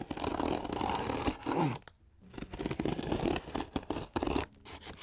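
Scissor blade slitting the packing tape along a cardboard box's seam: a scraping, tearing run of about two seconds, a short pause, then a second run of about two seconds.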